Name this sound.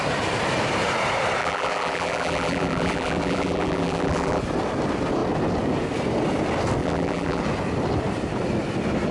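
freight train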